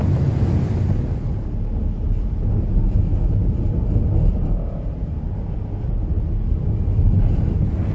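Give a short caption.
Wind buffeting the microphone over the ferry's wake churning through broken sea ice.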